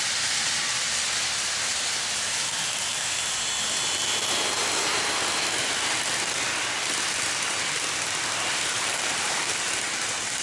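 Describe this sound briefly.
N-scale model train running on the track.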